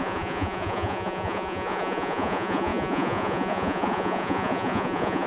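Shallow stream flowing fast over rocks: a steady rush of water.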